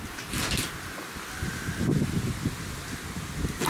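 Footsteps and rustling of someone moving about handling a camera: a cluster of low, irregular thuds about two seconds in, with short hisses near the start and the end.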